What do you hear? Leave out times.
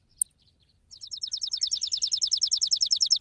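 Small bird chirping: a few scattered high chirps.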